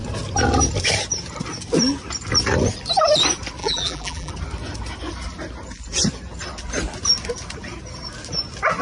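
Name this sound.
dog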